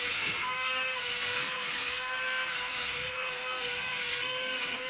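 Cruzer Speed Fury RC wall-climbing car's suction fan and drive motors running with a steady buzzing whine and an airy hiss as it drives upside down across a ceiling, the fan's suction holding it in place.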